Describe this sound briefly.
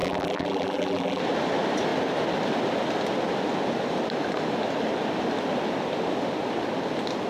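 Steady rushing hiss with no clear source.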